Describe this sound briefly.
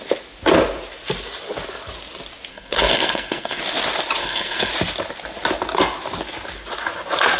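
Plastic shrink wrap crinkling and tearing as a Panini Stars and Stripes baseball card box is unwrapped and opened, in several stretches, with many sharp clicks and taps of the cardboard box and packs being handled.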